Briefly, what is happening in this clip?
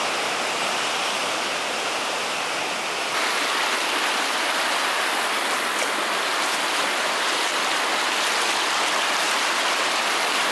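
Rushing mountain river water, a steady loud rush heard close up as booted legs wade through the current.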